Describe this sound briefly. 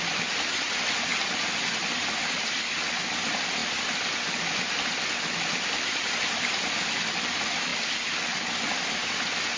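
Falling water splashing in a steady, even rush with no change in level.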